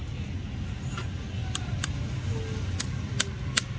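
Several sharp, irregularly spaced taps of a farrier's hammer on a horse's shoe and nails, over a steady low engine-like rumble.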